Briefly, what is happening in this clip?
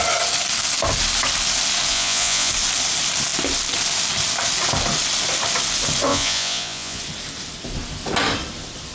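Pork chops sizzling in foaming butter in a cast-iron skillet, with a steady hiss and the light clinks of a metal spoon basting them against the pan.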